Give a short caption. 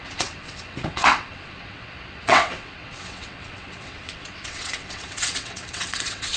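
A trading-card box being opened and its foil pack wrapper torn and crinkled.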